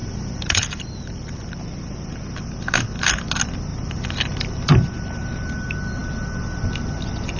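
Short sharp clicks and light metallic rattles as a hooked lure is worked out of a largemouth bass's mouth by hand. The loudest click comes about a second in, a few more cluster around three seconds in and another comes near five seconds.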